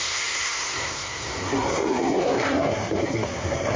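Compressed-air hiss from a JR West 201 series train's pneumatic door engines as the doors close for departure. It starts abruptly, grows fuller about halfway through, and cuts off near the end.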